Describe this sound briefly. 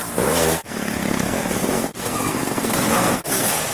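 Dirt bike engines revving hard, the engine note sweeping up and down steeply with the throttle.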